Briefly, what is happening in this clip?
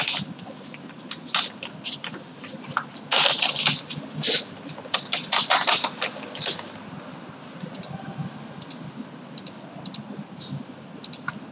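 Computer keyboard typing in irregular bursts of clicking keystrokes with short pauses between them, over a faint low hum.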